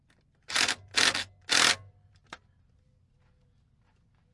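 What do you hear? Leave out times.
Cordless power driver running bolts in on a truck engine part in short trigger pulls: two quick bursts.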